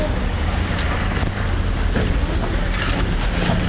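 Wind buffeting the microphone, a loud, steady low rumble, with a faint steady low hum underneath.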